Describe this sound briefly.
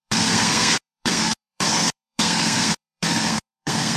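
Sawmill's red single-cylinder horizontal diesel engine running steadily, belt-driving the saw.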